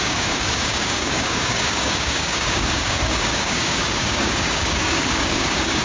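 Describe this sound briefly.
The Grand Cascade fountains at Peterhof running. Many jets, among them the tall central Samson fountain jet, spray up and splash down into the pool, giving a steady rushing hiss of falling water.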